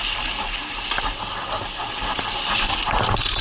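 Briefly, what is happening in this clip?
Mountain bike riding down a dry dirt trail: a steady rumble and rattle of tyres and frame, with wind rushing over the camera's microphone. Several loud surges.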